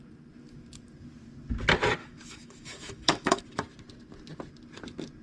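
Hands handling a small plastic HO slot car chassis and a plastic slot car track section: faint clicks, then a clatter about one and a half seconds in as the track piece is set down, followed by scattered sharp clicks and light scrapes as the chassis on its freshly refitted stock tires is pushed along the rails to feel its grip.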